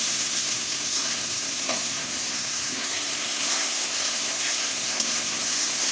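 Spice paste of ginger, garlic, green chilli, turmeric, chilli and cumin powders sizzling in hot oil in a kadai as it is fried down and stirred with a metal spatula: a steady hiss with a few light scrapes, over a low steady hum. This is the stage where the masala fries until the oil separates.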